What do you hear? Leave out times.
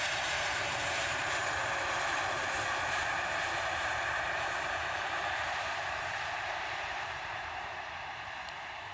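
Jet engines of an Airbus A340-300 landing and rolling out along the runway.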